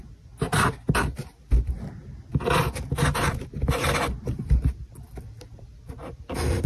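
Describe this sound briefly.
Felt-tip marker scratching across paper in short, irregular strokes as words and lines are drawn.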